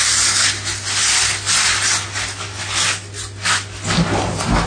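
Plastic bag and woven sack holding dried crayfish being handled, rustling and crinkling in irregular bursts, with a couple of low thumps near the end.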